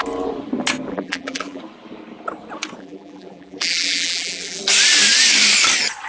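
A power tool runs loudly in two short bursts, starting about three and a half seconds in, the second louder, each cutting in and out abruptly. Before that come a few light knocks of boards being handled.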